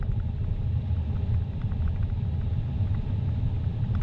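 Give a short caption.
Car driving at speed on a paved highway, heard from inside the cabin: a steady, loud, low rumble of road and wind noise with the engine underneath.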